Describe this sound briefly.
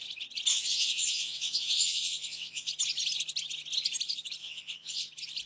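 European goldfinches twittering, a dense run of fast high chirps and trills that goes on without a break.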